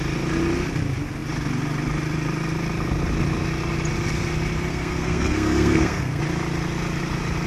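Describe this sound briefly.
Motorcycle engine running under way on a city street.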